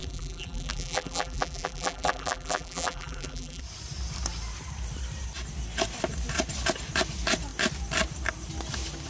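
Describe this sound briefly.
Cleaver chopping shallots on a wooden cutting board.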